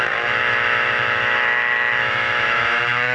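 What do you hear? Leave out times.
Pair of McCulloch 5.3 ci converted chainsaw two-stroke engines on a racing kart, revving hard.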